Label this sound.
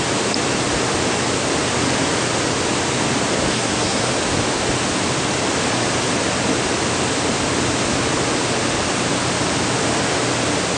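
hiss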